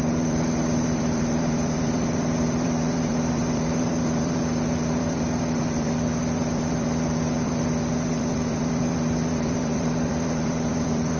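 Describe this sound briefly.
Van's RV-7 light aircraft's piston engine and propeller running steadily in a descent, heard inside the cockpit as an even drone. A thin, steady high-pitched whine sits above the engine note.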